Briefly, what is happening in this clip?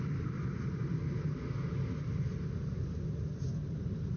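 Diesel engine of a Scania K410 double-decker bus idling with a steady low rumble.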